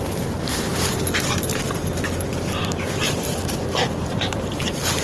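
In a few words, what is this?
dog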